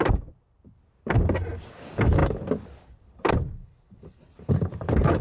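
Driver's door of a 2008 Ford Fusion being pulled shut from inside several times, a series of clunks and thuds. The door takes some force to close.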